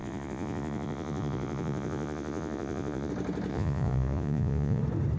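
A steady, engine-like mechanical drone with a fast, even pulse, joined by a stronger low rumble about three and a half seconds in.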